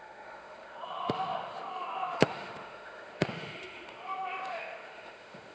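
Three sharp thuds of footballs being kicked, the loudest about halfway through, echoing in a large indoor hall, with voices calling out between them.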